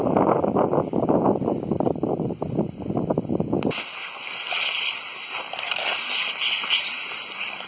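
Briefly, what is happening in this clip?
Tall dry tussock grass swishing and rustling as it brushes against the camera and walkers' legs, in irregular short bursts.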